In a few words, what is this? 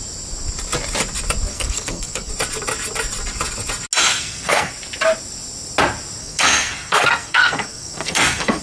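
hand tool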